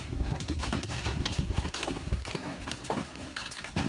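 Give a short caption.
Hail storm: hailstones pelting down in a dense, irregular clatter of sharp hits on the concrete slab and the metal barn, over a constant rush of falling hail.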